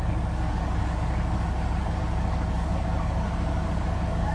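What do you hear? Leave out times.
Hotpoint WMFUG 942 washing machine running on its Cotton 60 programme with a steady low hum.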